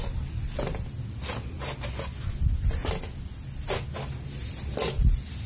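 Light taps, scrapes and knocks as baked buns are picked off a metal baking tray and set on a wire cooling rack, the sharpest knock about four and a half seconds in.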